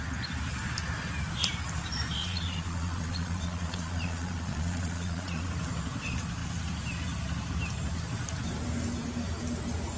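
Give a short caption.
A steady low hum of a running engine or motor.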